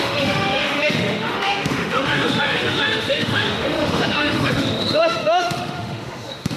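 A basketball bouncing on an indoor court during a game, under many overlapping voices of players and spectators calling out.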